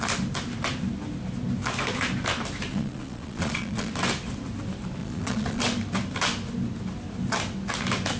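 A tarot deck being shuffled by hand: faint, irregular soft card flicks and clicks.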